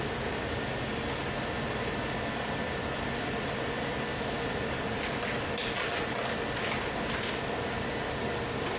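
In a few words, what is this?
machine hum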